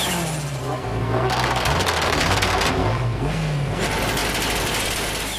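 A car engine revving up and down several times, its pitch rising and falling.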